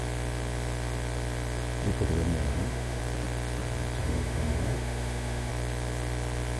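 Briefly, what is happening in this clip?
Steady electrical mains hum and buzz in the microphone line, with many overtones.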